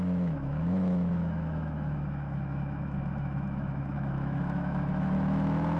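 KTM 990 Super Duke's V-twin engine running at speed on track, heard from the bike itself. Its note dips briefly about half a second in, sinks slowly over the next few seconds, then climbs again near the end.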